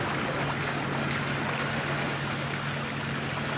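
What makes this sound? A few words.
waves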